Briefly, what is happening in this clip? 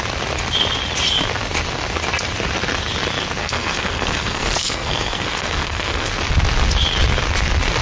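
Steady rain falling, an even hiss of rain on the surroundings.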